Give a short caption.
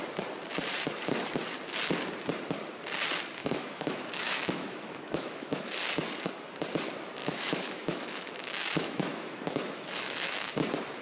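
Aerial fireworks going off in a continuous barrage.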